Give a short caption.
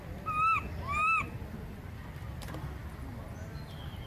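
Baby macaque giving four high, arched coo cries in quick succession, the first the longest: distress calls for its absent mother.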